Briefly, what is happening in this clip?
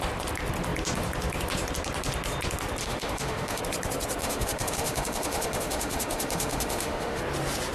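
Rapid, irregular slaps and taps of a barber's palms and fingers on a client's cream-covered face and forehead during a head and face massage.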